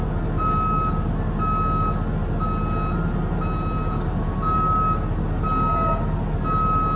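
School bus reversing alarm beeping steadily, one half-second beep about every second, over a low engine rumble.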